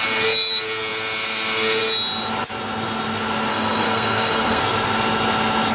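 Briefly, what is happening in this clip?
CNC mill-turn lathe machining an aluminium part: the spindle and live tooling run with a steady whine over the hiss of cutting.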